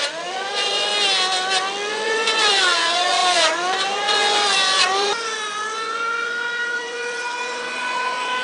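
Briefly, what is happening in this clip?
Electric hand planer running and shaving a wooden board. Its motor whine sags in pitch as the blades bite and rises again between passes.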